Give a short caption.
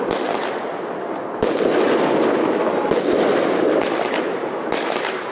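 Lesli Black Thunder Kong 16-shot salute battery firing.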